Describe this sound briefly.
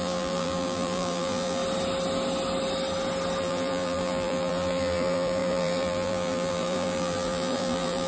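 Vacuum cleaner running steadily with a constant whine as its nozzle sucks lint off a commercial dryer's lint screen.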